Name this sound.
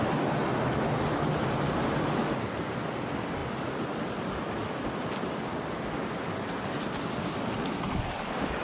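wind noise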